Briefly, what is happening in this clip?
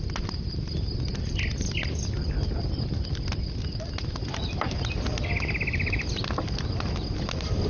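Small birds chirping in short scattered bursts over a steady high-pitched whine, with occasional sharp clicks and a low rumble of background noise underneath.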